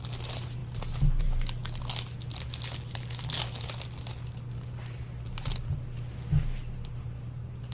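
Packaging of a 1984 Topps hockey card pack crinkling and tearing as it is handled and opened by hand, with two knocks, about a second in and near the end, over a steady low hum.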